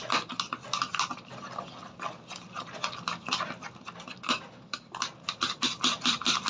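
Eggs and chopped garlic chives being beaten by hand in a small stainless steel cup, the utensil clicking rapidly against the metal sides. The strokes are sparser and quieter through the middle, then come faster and louder over the last couple of seconds.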